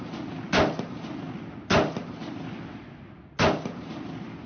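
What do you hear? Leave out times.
Beretta ARX-100 rifle firing .223 full metal jacket rounds in slow semi-automatic fire.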